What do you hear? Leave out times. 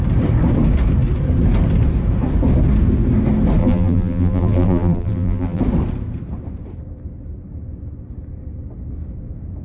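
Running noise of a Caledonian Sleeper Mark 5 coach on the move: a steady rumble of wheels on rail.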